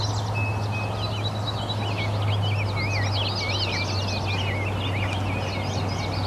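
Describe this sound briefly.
Wild birds singing and chirping in a dense, overlapping chorus.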